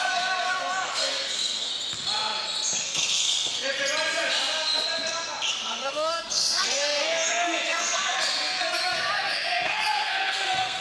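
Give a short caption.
Basketball game in play: a ball bouncing on the court among players' calls and shouts, echoing in a large hall.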